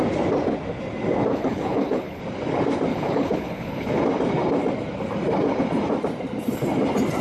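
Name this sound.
train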